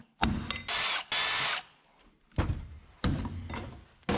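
Ball-peen hammer striking small steel angle-iron brackets on a wooden board: sharp metallic taps that ring briefly, with two short noisy bursts about a second in and further clanks of the steel pieces near the end.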